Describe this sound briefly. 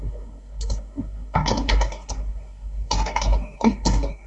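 Typing on a computer keyboard in quick bursts of keystrokes, broken by short pauses.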